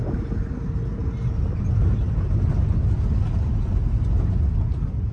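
Steady road and engine rumble heard from inside a moving vehicle's cabin; it grows somewhat louder about one and a half seconds in.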